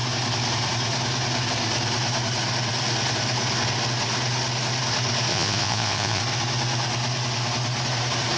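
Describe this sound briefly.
1969 Camaro Z/28's 302 V8 with a cross-ram dual-four-barrel intake idling steadily.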